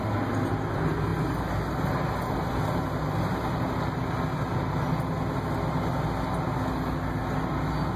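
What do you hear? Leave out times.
John Deere tractor's diesel engine running steadily, heard from inside the cab while driving.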